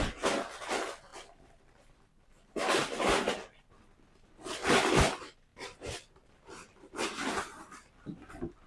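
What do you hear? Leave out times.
Plastic garment bags and paper rustling and crinkling in bursts as packaged clothes are handled and lifted out of a cardboard box.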